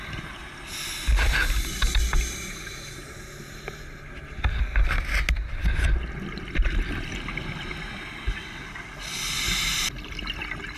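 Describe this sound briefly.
Underwater scuba breathing.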